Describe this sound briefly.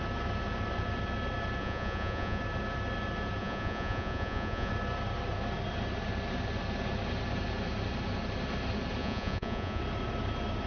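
Helicopter engine and rotor running steadily in flight, heard from inside the cabin: a loud constant drone with a steady high whine over it.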